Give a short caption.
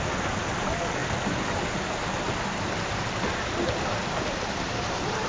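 Steady rushing background noise with faint, scattered voices of children and adults playing in a busy park playground.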